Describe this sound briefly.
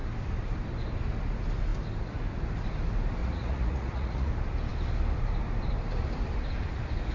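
Steady city street noise: a constant low traffic rumble.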